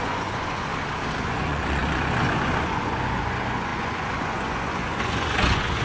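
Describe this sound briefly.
Engine of a TAM 80T50 light tanker truck running steadily as the truck drives off.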